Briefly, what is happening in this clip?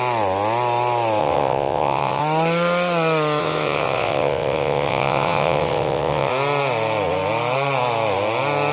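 Two-stroke chainsaw revving.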